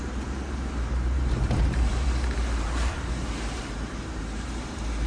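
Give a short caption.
Steady low road and engine rumble heard inside a moving car's cabin.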